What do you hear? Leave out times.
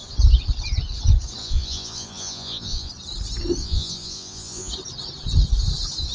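A dense chorus of many small birds chirping, high and continuous, with scattered low bumps underneath.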